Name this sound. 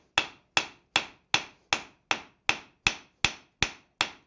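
hammer on anvil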